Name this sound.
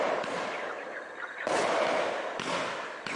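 firework cake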